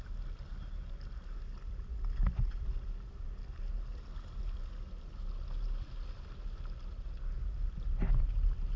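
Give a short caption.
Sea-Doo Spark jet ski running on the water.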